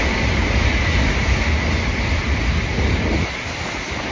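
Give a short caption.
Tokaido-Sanyo Shinkansen train passing through at high speed without stopping: a rush of air over a deep rumble.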